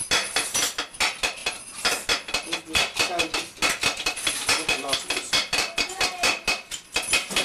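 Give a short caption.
Indistinct voices of children and adults talking in a small room, with frequent crackling handling noise.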